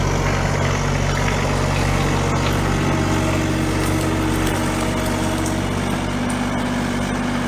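Kubota compact excavator's diesel engine running steadily as the machine works.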